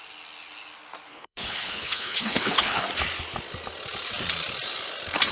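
Dirt-jump bike rolling over a dirt track, heard close from the handlebars: tyre noise and a rattle of many small clicks and knocks, cutting off abruptly near the end. Before it, a steady hiss that ends suddenly about a second in.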